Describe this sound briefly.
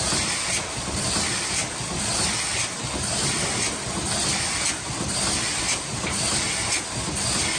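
Pneumatic aerosol can filling and crimping machine running, its compressed air hissing in sharp puffs.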